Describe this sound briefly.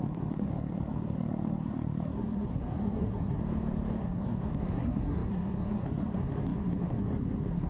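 Buell Blast's single-cylinder engine running under way on a road ride, its note shifting in pitch a few times as speed and gears change, with wind rush over the microphone. The carburettor has a freshly fitted jet kit.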